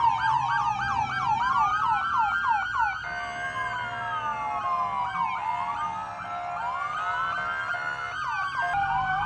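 Several police car sirens sounding at once and overlapping. Slow rising-and-falling wails cross a fast yelp that runs for about three seconds near the start.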